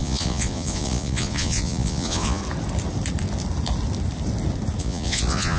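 Campfire crackling: irregular sharp pops and snaps over a low rumble.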